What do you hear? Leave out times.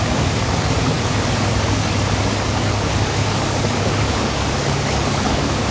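Small rocky forest stream running over stones and little cascades, a steady even rush of water.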